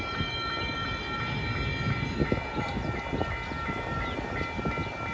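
Railroad crossing warning bell ringing rapidly and steadily, stopping near the end as the crossing gates rise, with a low rumble underneath.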